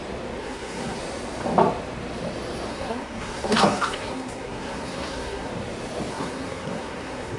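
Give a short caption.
Wet clay rubbing and squelching under a potter's hands on a spinning potter's wheel.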